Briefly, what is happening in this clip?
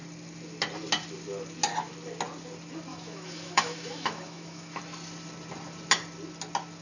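Metal spoon stirring and scraping in a frying pan of shakshuka, clinking against the pan in irregular sharp clicks while the tomato sauce simmers and sizzles over a gas burner. A steady low hum runs underneath.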